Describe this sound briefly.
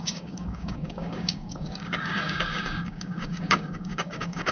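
Small hand file scratching inside a tiny carburetor jet as it is reamed out, in short bouts of rasping with scattered clicks from the metal parts in the fingers. The jet is being cleared of the deposits that were choking it.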